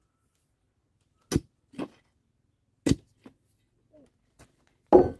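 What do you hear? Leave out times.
A metal digging bar jabbed into dry, packed earth to dig a hole.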